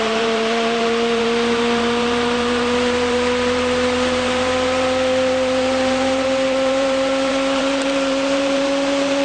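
Bedini-Cole window motor running with a steady multi-tone whine that rises slowly in pitch as it speeds up a heavy 35-to-40-pound wheel.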